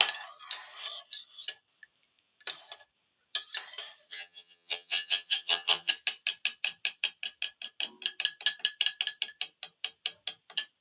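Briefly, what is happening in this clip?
Spoon stirring a mixture in a ceramic bowl and clinking against its side.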